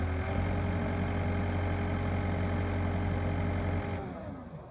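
2006 John Deere 320 skid steer's diesel engine idling steadily, then shut off about four seconds in, its pitch sliding down as it winds to a stop.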